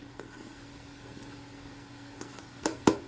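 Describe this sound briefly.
Small sharp clicks and taps of a jeweller's screwdriver and tiny screws and washers being worked out of a camera shutter's metal mechanism plate.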